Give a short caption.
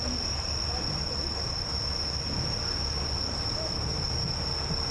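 Night insects, crickets, trilling one steady high note without a break, over a low steady rumble from the rail yard.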